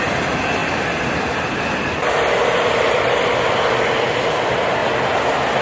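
Freight train cars rolling past in a steady rumble and rattle. About two seconds in the sound switches abruptly to a second train, CSX diesel locomotives moving by, slightly louder, with a steady hum over the rumble.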